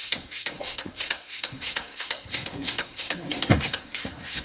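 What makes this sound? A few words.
metal parts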